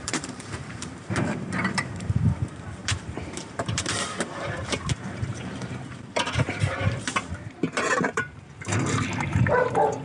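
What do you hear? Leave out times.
A steel ladle clinking and scraping against an aluminium pot and cups as milk tea is ladled out over a wood fire, with scattered sharp clicks throughout.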